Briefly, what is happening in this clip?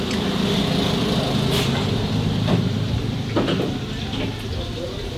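A low, steady rumble that slowly fades, with faint voices in the background and a few soft clicks.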